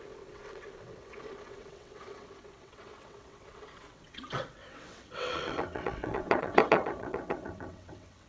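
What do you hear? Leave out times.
A man chugging a sports drink from a plastic bottle, mostly faint gulping and swallowing.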